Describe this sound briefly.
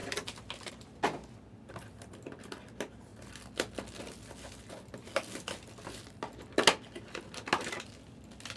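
Foil trading-card pack wrappers crinkling as the packs are handled, a run of irregular crackles and snaps.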